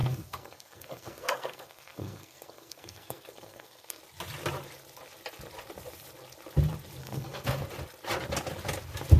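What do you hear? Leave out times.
Meatballs cooking in a steaming pan on the stove, a steady sizzle and bubble, broken now and then by the knocks and scrapes of a utensil against the pan.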